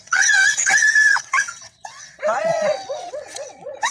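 A dog whining and yelping: three loud, high-pitched cries in the first second and a half, followed by lower, wavering whimpering.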